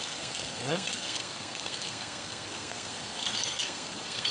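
Small metal steering-rack parts clinking with brief high rings as they are handled, a few times about a second in and again in the second half, over a steady background hiss.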